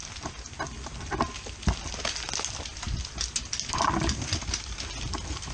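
Footsteps scuffing through dry grass and pine litter, with irregular knocks and rattles from the rifle and its mounted camera being carried and jostled.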